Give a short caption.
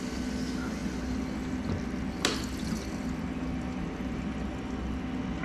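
Fuel pouring and gurgling from a gas can's flexible spout into a walk-behind mower's fuel tank, steady throughout.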